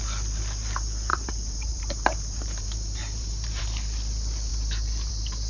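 Steady, high insect drone of a tropical forest, with scattered small clicks and leaf rustles close by.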